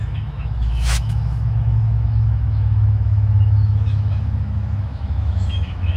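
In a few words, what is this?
engine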